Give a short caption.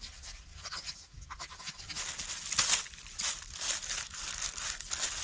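A small blade scraping the scales off a large red snapper in rapid, irregular strokes, the scales rasping loose onto a plastic sheet.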